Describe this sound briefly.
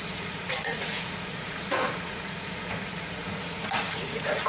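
Ground beef and tomato sauce sizzling steadily in a skillet, with a couple of sharp knocks as canned corn is tipped in from the can.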